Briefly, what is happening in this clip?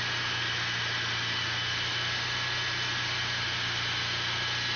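Predator generator's engine electric-started on wood gas from the gasifier.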